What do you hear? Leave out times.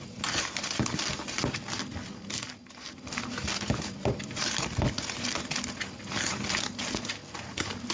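Wire balloon whisk beating thick cake batter by hand in a plastic bowl: rapid, irregular clicks and scrapes of the wires against the bowl as the flour is mixed in.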